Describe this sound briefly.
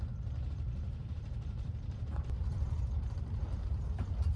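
Steady low rumble of the Kintetsu 80000-series Hinotori electric express train running at speed, heard from inside the passenger cabin.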